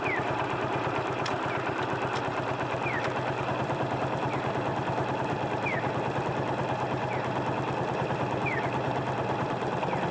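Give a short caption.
Motorcycle engine picked up by a microphone under the seat: running under way.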